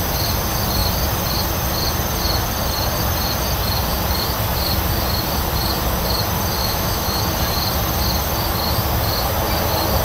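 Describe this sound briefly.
Crickets chirping steadily in an even rhythm, over a low rumble of wind on the microphone.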